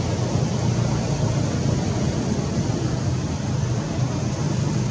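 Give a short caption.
Steady low drone of motor-vehicle noise, like road traffic or an engine running nearby, holding an even level throughout.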